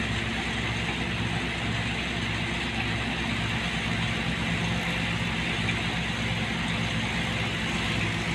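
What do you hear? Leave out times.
Tractor diesel engine running steadily at working speed, driving a trailed thresher through the PTO, with the thresher's machinery adding a steady whirring rush.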